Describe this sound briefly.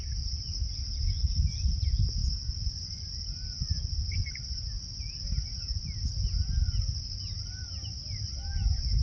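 A steady, high-pitched insect drone.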